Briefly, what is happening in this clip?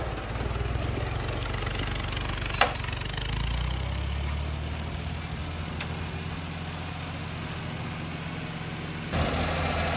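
Ford 230A tractor engine running steadily as the tractor is driven at low speed, a continuous low hum.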